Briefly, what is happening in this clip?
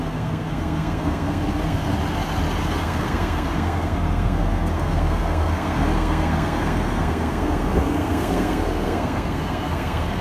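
Class 158 diesel multiple unit running into the platform, its diesel engines rumbling steadily under wheel and brake noise as it slows.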